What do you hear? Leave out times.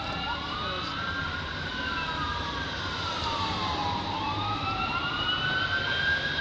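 Fire truck sirens wailing: two or more sirens overlapping, each slowly rising and falling in pitch, growing louder as the apparatus approaches.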